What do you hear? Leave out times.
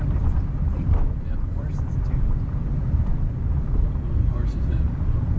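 Steady low rumble of a car's engine and tyres, heard from inside while driving slowly.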